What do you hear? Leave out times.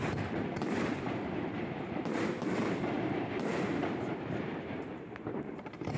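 Fireworks display.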